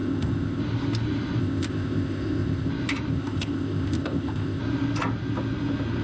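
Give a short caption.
A steady low mechanical hum, with a few light metallic clicks and clinks as the coolant pump and its bracket are handled and fitted up to the truck's frame.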